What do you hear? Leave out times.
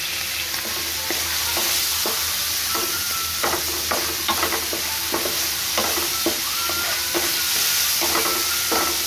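Onions, green chillies and spice paste sizzling in oil in a non-stick frying pan while a wooden spatula stirs them.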